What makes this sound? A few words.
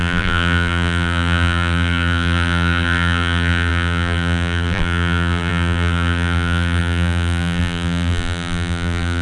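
helicopter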